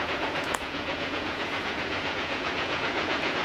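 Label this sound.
steam locomotive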